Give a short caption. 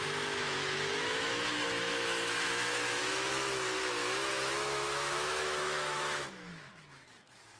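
Multi-engine supercharged modified pulling tractor at full throttle, its pitch climbing.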